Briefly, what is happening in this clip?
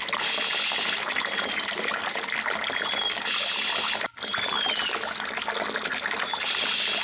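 Steady rush of running water, like a tap or small trickle pouring.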